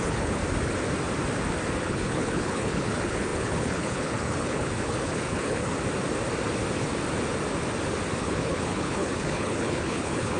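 Steady rushing noise of flash-flood water running through a desert wadi as the flood lessens, with a few gusts of wind buffeting the microphone around the start.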